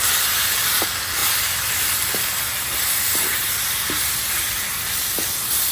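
Raw shrimp and stir-fried vegetables sizzling and hissing steadily in a hot pan, with a few light knocks of a wooden spoon as the shrimp are stirred in.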